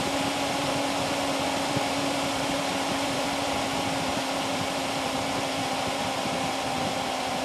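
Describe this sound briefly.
Dell Dimension E521's large BTX CPU cooling fan running at high speed, a loud rushing whoosh with a steady hum.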